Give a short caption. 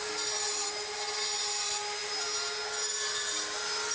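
Handheld electric disc cutter (angle-grinder type) running steadily and cutting into a stone block, with gritty high-pitched bursts each time the disc bites.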